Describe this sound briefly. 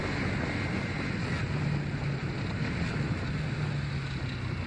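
Bajaj Pulsar NS motorcycle engine running while riding, its pitch rising and falling a few times with the throttle, over a steady rush of wind and road noise.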